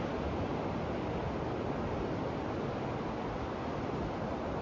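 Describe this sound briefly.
Ocean waves breaking and washing up on a sandy beach: a continuous rushing surf that slowly swells and eases in loudness.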